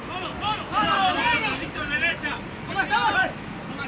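Several raised voices calling out in short bursts, quieter and higher-pitched than the commentary, over steady outdoor background noise.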